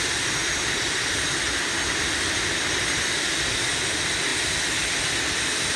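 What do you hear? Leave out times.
Blue Angels F/A-18 Hornet jet engines running on the ground.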